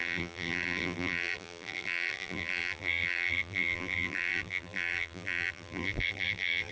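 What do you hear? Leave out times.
Geese honking and clucking: many rapid, overlapping short honks.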